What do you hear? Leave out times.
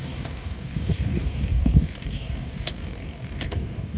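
Bicycle being ridden over pavement.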